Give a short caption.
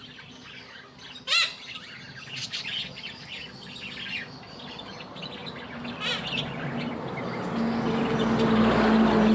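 Baby chicks and ducklings peeping in quick, short high chirps throughout.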